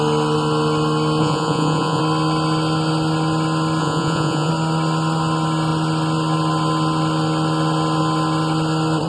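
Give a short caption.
Honda NSX GT500 race car's V6 engine, heard from inside the cockpit, held flat out at a steady high pitch.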